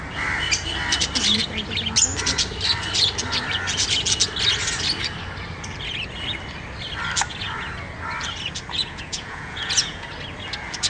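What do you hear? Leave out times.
A flock of small caged parrots, budgerigars and lovebirds, chattering with many quick, overlapping high chirps.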